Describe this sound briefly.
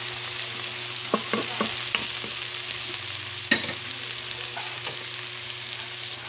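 Mackerel with diced potato, onion and bell pepper sizzling as it sautés in a metal wok. A handful of sharp clinks and knocks against the pan come as it is stirred and a glass lid is set on.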